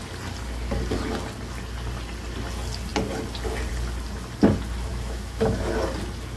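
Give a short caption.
Sweet potato slices frying in hot oil and melted brown sugar.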